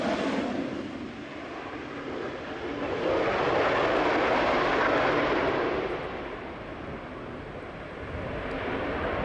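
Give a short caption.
Twin F404 turbofans of a USMC legacy F/A-18 Hornet on landing approach.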